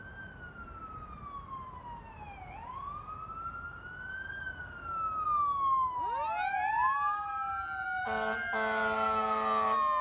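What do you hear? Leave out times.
Fire engine siren wailing in slow rising and falling sweeps.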